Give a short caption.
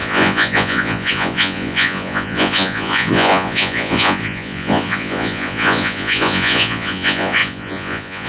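Close-miked eating: a man chewing, sucking and smacking on spicy chicken feet and leg pieces, making a quick, irregular run of wet smacking and crunching clicks.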